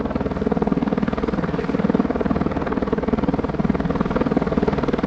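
Helicopter hovering low overhead with a cow slung beneath it on a longline, its rotor beating in a rapid, steady pulse.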